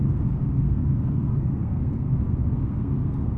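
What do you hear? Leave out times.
Running noise inside a JR West N700 series 5000 (N700A) Shinkansen car, the train holding steady speed.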